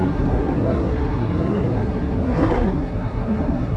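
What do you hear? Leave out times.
A 1976 Jawa 50 type 21 Sport's two-stroke single-cylinder engine heard from on board while riding. It pulls up through the gears.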